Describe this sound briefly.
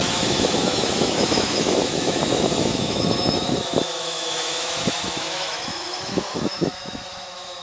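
Bayangtoys X21 brushless quadcopter's propellers buzzing as it flies in close past the microphone.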